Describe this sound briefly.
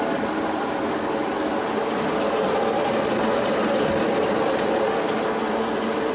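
Motorized grape crusher-destemmer running steadily, its auger turning and crushing bunches of wine grapes in the stainless-steel hopper.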